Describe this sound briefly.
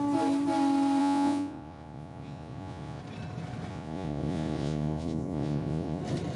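EMD GP9 diesel locomotive's air horn sounding a chord.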